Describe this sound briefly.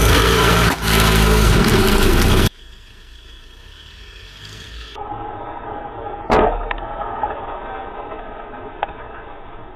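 A car's engine running as its tyre rolls over liquid-filled balloons.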